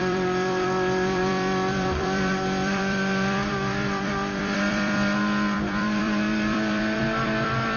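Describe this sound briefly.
Race car engine heard from inside the cockpit, running hard at high revs with a mostly steady pitch.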